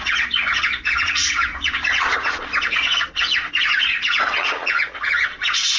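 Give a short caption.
Cockatiels chattering and squawking in a dense, unbroken stream of short calls and whistles. These are breeding-season mating calls.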